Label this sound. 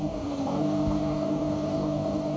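car engine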